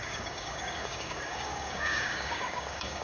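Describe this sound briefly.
Wild birds calling all around in many short, scattered chirps, over a steady low hum.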